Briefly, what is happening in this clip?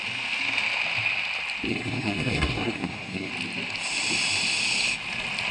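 Scuba diver breathing through a regulator underwater.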